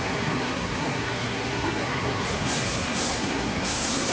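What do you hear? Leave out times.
Steady hissing noise throughout.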